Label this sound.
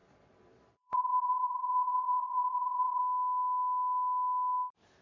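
test tone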